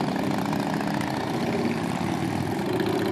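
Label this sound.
motorcycle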